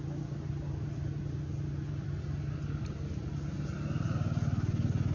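A motor vehicle's engine running steadily, growing louder about three and a half seconds in and easing off near the end.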